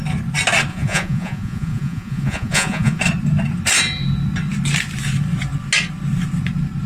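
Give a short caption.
Scattered light knocks and clicks over a steady low rumble.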